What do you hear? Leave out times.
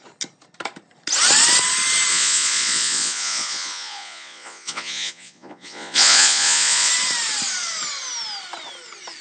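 Light taps and scrapes of a pen and steel square on wood.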